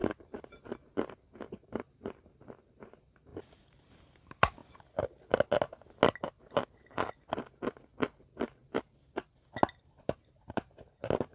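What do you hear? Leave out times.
Close-up chewing of edible chalk and white clay paste.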